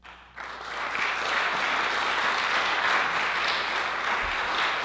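Audience applause breaking out after a silence, building up within the first second and then holding steady.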